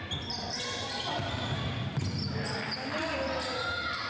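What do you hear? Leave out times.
Live sound of a basketball game in a gym: a basketball bouncing on the hardwood court as it is dribbled, with players' voices calling out, all echoing in the large hall.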